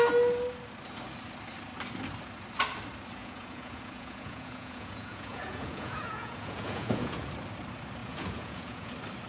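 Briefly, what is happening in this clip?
Mack LR garbage truck's engine running while its Heil Rapid Rail automated side-loader arm dumps a cart, with several sharp knocks as the cart is handled at the hopper.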